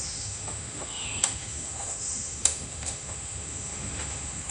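A few light clicks of a screwdriver and small metal parts as the float bowl is worked off a small outboard motor's carburetor, over a steady background drone of crickets.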